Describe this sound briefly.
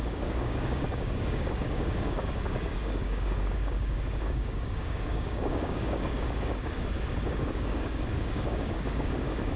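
Steady low rumble of a car driving, heard from inside its cabin: engine and tyre noise with wind buffeting the microphone.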